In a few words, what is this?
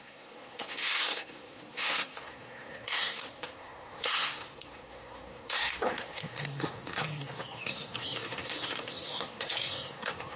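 blade cutting paper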